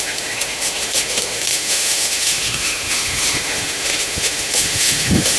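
Dry garlic stalks rustling as the hanging bunches are handled, with three sharp snips of scissors cutting through them.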